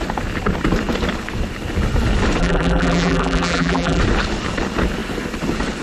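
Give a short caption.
Footsteps scuffing and crunching along a dirt trail.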